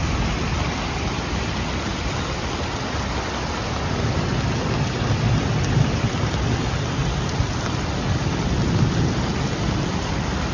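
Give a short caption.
Stormwater overflowing a retention pond and rushing across grass and over low obstacles as a steady wash of moving water.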